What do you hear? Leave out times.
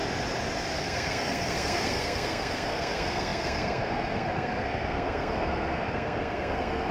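E7 series Shinkansen train departing and gathering speed alongside the platform, its running noise building steadily.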